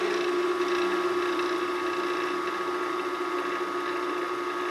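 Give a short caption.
Harbor Freight 34706 (Central Machinery 12 x 36) wood lathe running empty.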